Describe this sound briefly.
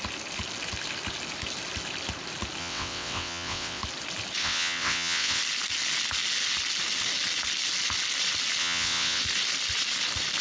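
A whole frog sizzling in its own juices on a hot stone slab over a wood fire, with scattered pops and crackles.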